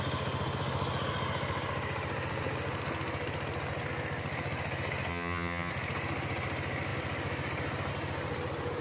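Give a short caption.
Two-wheel power tiller's single-cylinder diesel engine running steadily with a fast, even chugging as it pulls its cage wheels through paddy-field mud.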